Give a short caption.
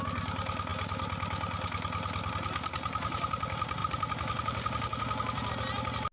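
Small stationary engine running steadily, belt-driving a sugarcane crusher as cane is fed through its rollers.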